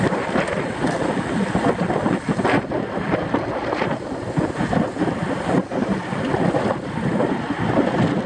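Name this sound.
wind noise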